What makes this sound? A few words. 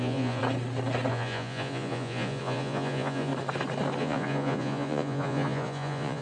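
motorcycle engine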